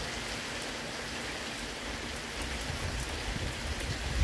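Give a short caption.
Steady rain falling, with several brief low rumbles rising above it.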